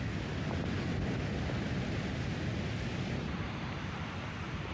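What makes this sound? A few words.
wind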